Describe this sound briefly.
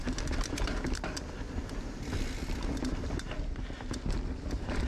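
Giant Reign full-suspension mountain bike descending a rough, rocky downhill trail.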